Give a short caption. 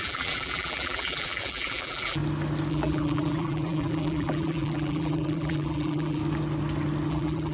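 Food frying in a pan.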